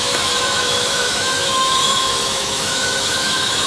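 Steady machine whir with a few thin steady tones, such as the fan of the welding set or the shop's fume extraction running; near the end the TIG arc is struck on the stainless-steel flange joint, barely changing the steady sound.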